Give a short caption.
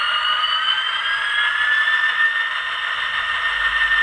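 ESU DCC sound decoder in an HO-scale GP30 model locomotive playing diesel engine sound through its small speaker, thin and without bass.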